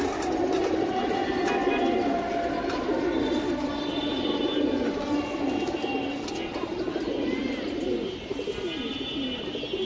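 Several domestic pigeons cooing, their coos overlapping continuously.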